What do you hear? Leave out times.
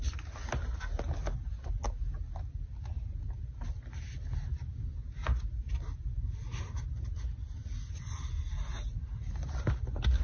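Paper of a spiral-bound watercolor sketchbook being handled: faint rustling with small clicks and taps.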